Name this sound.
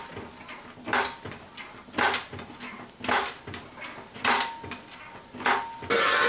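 metal clanking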